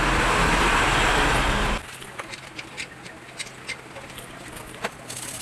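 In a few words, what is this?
engine work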